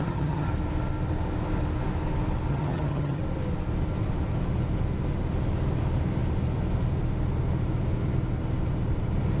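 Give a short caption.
Heavy dump truck driving steadily on the highway, heard from inside the cab: a constant low engine and road rumble with a steady humming tone.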